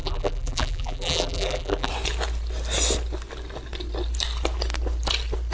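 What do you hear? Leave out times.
Close-miked eating: thick spicy rice noodles slurped off chopsticks and chewed wetly, with many small mouth clicks and smacks. Louder slurps come in a few bunches.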